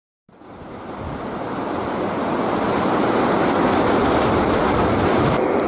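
Wind rushing through forest trees, with no tones or distinct events. It fades in about half a second in, swells steadily louder, then drops suddenly to a quieter steady rush just before the end.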